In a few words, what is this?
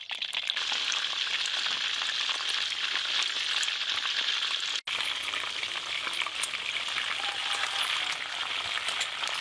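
frying oil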